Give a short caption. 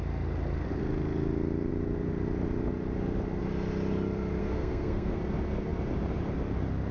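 Ducati Hypermotard 950's L-twin engine running as the motorcycle is ridden along the road.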